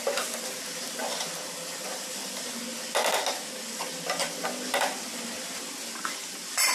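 Spoon stirring and scraping okra and potato pieces around a non-stick kadai over a steady low sizzle of frying. There are louder scrapes about three seconds in and a clatter near the end.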